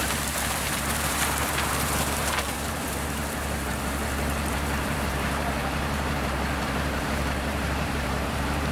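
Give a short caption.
Railway snow blower working through hard-packed snow: a steady low engine drone under the rushing hiss of snow being churned and thrown.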